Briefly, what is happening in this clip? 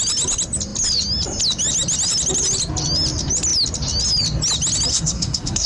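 Bird-lure recording of small songbirds chattering.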